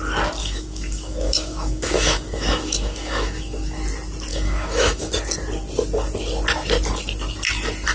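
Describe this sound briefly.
Close-up eating sounds of people eating rice and mutton curry with their hands: chewing, soft crunching and the squelch of rice being mixed by hand, with small scattered clicks of fingers and food against plates.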